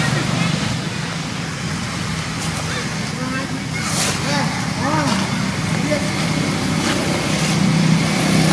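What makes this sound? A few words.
motor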